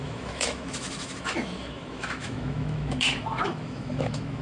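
Hands rolling and handling play-dough on a sheet of paper: a few light, sharp taps and soft rustles, the loudest a little after three seconds in, over a low steady hum.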